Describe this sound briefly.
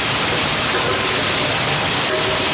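Straight-line single-side labeling machine running, a steady, even hiss-like noise with no distinct beats or knocks.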